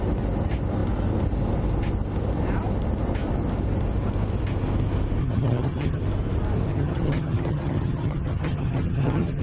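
Jump plane's engine and propeller droning steadily inside the cabin, a loud, even hum during the climb to jump altitude.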